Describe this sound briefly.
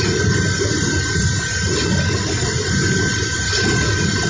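Industrial bubble-type vegetable washing machine running: water in the tank churns and splashes steadily as the air-bubble generator and spray nozzles agitate the seaweed, with a thin, steady high whine from the machine over it.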